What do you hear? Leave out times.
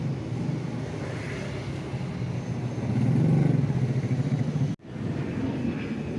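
Motor vehicle engine noise.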